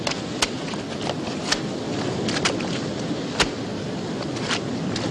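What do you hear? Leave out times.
Steady rushing noise, crackly and scratchy with irregular sharp pops, typical of an old film soundtrack.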